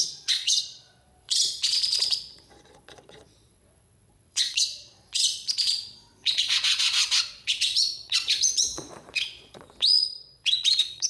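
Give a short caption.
Long-tailed shrike (cendet) singing loudly.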